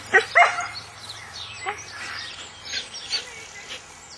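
A dog barking: three short barks in the first second, the third the loudest, then only faint short sounds.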